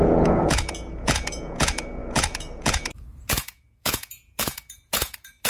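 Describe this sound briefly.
Tokyo Marui Type 89 gas blowback airsoft rifle firing strings of sharp shots, the blowback bolt cycling with each one.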